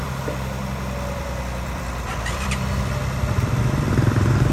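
Diesel engine of a barge-mounted long-reach excavator running steadily, growing louder and heavier about three and a half seconds in as the arm is drawn back.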